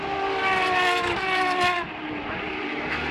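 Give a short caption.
Formula Renault 3.5 single-seater race cars passing one after another at high revs. About seven passes, each engine note dropping in pitch as the car goes by, over a steady engine drone from the rest of the field.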